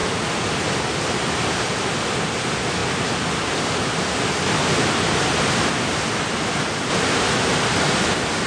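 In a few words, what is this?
waterfall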